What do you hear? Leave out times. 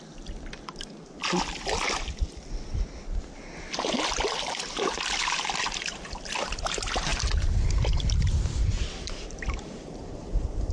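A hooked trout thrashing at the surface of shallow creek water.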